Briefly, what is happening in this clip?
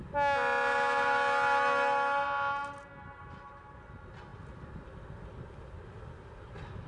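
A Czechoslovak class 751 diesel locomotive sounds its horn.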